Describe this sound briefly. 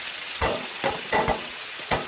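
Food sizzling in a hot pan, a steady hiss, with about seven sharp knife chops on a cutting board at uneven intervals.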